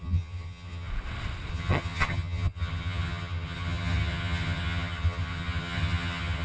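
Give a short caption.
Wind buffeting a head-mounted GoPro and the rushing hiss of water as a kiteboard rides over choppy sea.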